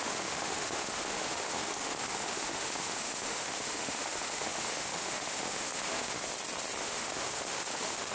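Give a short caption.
Heavy rain pouring steadily on a wet concrete lane and tiled roofs, a continuous even hiss of drops with no letup.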